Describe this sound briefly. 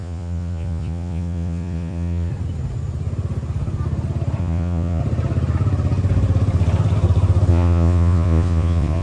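Small birds chirping in short, sharp calls, scattered through.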